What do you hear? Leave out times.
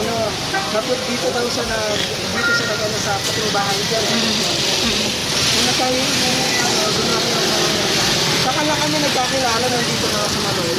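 A man talking continuously, with street traffic going by behind him.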